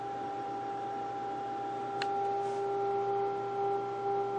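Philco 37-640 radio's speaker playing a steady test tone from a signal generator fed into the set, over a background hiss, with a single click about two seconds in. The tone grows stronger a little later. It is the sign that the restored receiver is passing the signal, though weakly, with the volume all the way up.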